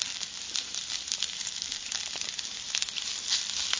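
Day-old rice and bean sprouts sizzling in a hot cast-iron skillet, a steady hiss dense with small crackles and pops.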